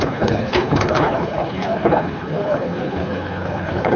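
A cue tip strikes the cue ball, then pool balls click sharply against each other several times in the first two seconds, over a steady murmur of voices.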